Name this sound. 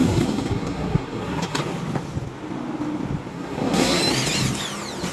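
electric drill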